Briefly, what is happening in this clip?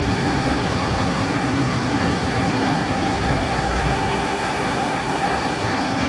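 Heavy lorry engines running steadily with street traffic noise, a continuous drone with a few steady engine tones.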